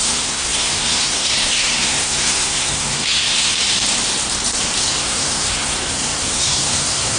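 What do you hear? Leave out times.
Steady rain pattering on surfaces, with scattered louder drops crackling irregularly.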